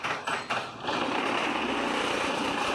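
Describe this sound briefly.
Concrete block making machine running, its vibrating mould table shaking the concrete with a loud mechanical rattle.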